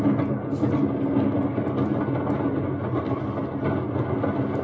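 Wooden roller coaster train rumbling steadily along its track.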